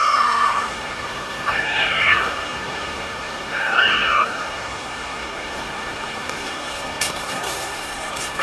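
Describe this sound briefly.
Two tabby tomcats squaring off, trading threat yowls.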